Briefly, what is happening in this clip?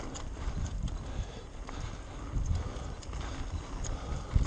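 Mountain bike riding fast down a dry dirt and gravel trail: tyres rolling and crunching over loose stones, the bike rattling and knocking over bumps, with wind buffeting the microphone.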